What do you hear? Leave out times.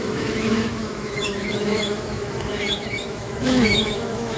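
Honeybees buzzing around a hive entrance.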